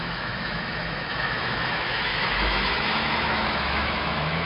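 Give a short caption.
A car driving past.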